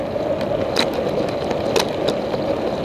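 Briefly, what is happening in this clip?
Mountain bike rolling fast along a dirt track, heard from a camera mounted on the bike: a steady rushing of tyre and wind noise.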